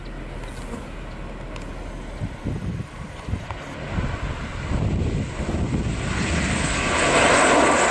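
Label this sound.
turboprop aircraft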